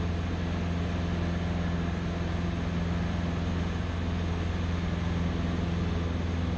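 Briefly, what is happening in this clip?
Cessna 150's four-cylinder Continental O-200 engine and propeller running steadily in cruise flight, heard from inside the small cabin as a loud, even drone with a deep hum.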